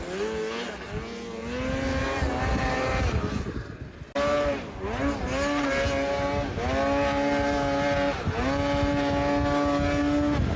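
Mountain snowmobile two-stroke engine revving repeatedly: the pitch climbs, holds high for a second or two, then drops, several times over, with an abrupt change about four seconds in.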